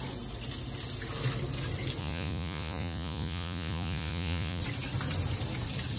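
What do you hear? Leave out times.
Kitchen tap water running into a stainless steel sink while a squid mantle is rinsed under it by hand.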